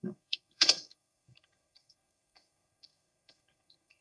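Typing on a computer keyboard: a few louder keystrokes in the first second, then faint, scattered key taps.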